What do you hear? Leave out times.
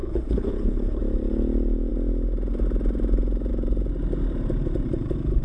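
Dirt bike engine running at low trail speed, its pitch wavering up and down with the throttle. Scattered knocks and rattles from the bike over the rough dirt trail.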